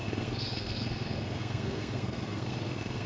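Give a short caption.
Stationary engines running, a steady low drone.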